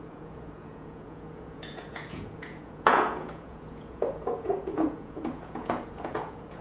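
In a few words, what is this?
food processor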